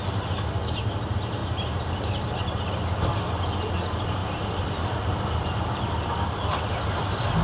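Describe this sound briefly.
Steady outdoor background noise from a distant crowd, with scattered faint high chirps and ticks throughout and a low hum underneath.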